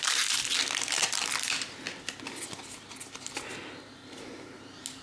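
A foil trading-card booster pack wrapper being crumpled and torn open by hand, a dense crackling crinkle for about two seconds. Then only faint handling of the cards, with one small click near the end.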